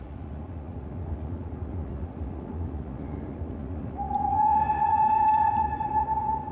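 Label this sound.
steam whistle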